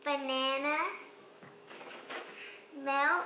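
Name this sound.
child voice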